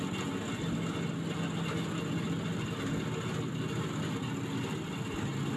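Heavy boat engine running steadily at low revs, its pitch stepping down slightly about half a second in and again near the end.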